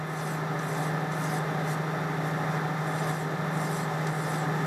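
A hand file rasping against a metal workpiece spinning in a metal lathe, in repeated strokes, over the steady hum of the running lathe.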